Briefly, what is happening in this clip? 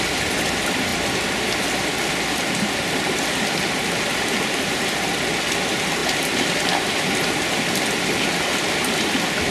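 Steady rain falling on a river and the surrounding leaves, an even hiss with faint scattered drop ticks.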